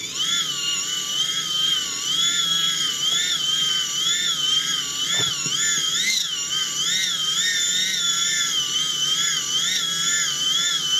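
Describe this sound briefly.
Power drill spinning the shaft of a small synchronous motor used as a generator: a high whine that wavers in pitch.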